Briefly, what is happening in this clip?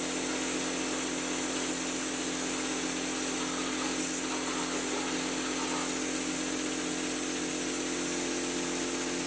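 Drywall texture-spraying rig's motor running steadily with an even hum that does not change.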